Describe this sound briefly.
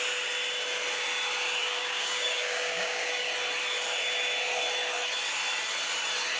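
Revlon One-Step hot-air dryer brush running, a steady rush of air with a thin motor whine.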